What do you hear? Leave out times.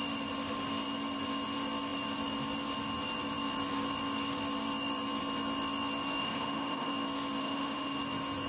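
Ryobi electric pressure washer running steadily, its motor and pump giving a constant high-pitched whine, over the hiss of the water jet spraying onto concrete.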